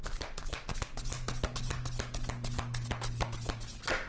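A deck of tarot cards being shuffled by hand: a quick, even run of card snaps, about seven a second, with a louder rustle near the end.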